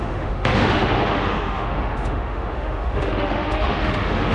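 Skyscraper New Year fireworks display bursting in quick succession: a dense, continuous barrage of bangs and crackling, surging sharply about half a second in.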